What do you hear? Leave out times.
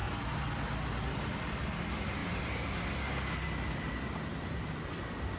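Steady road traffic noise from vehicles passing on the street.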